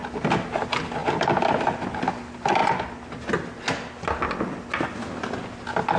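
Plastic steering-column shroud being worked into place around the switch stalk and its screws snugged down: irregular plastic clicks, taps and scraping, with sharper knocks about three and four seconds in.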